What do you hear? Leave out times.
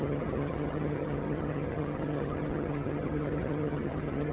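Airbus A321 cabin noise at cruise, heard inside the cabin: a steady, unbroken rush of airflow and engine drone with a low hum underneath.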